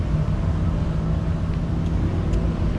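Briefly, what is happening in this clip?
Steady rumble of road traffic, with engines humming.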